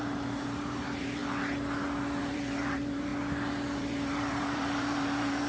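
Vacuum cleaner running steadily with a pet-grooming brush attachment: a constant drone with one held tone under a rushing hiss.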